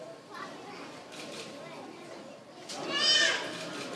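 Children's voices murmuring in the audience, with one child's loud, high-pitched squeal about three seconds in.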